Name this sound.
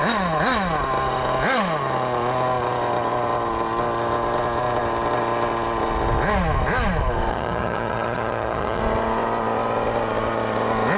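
nitro RC engine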